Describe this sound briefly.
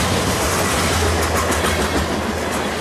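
Canadian Pacific freight train passing.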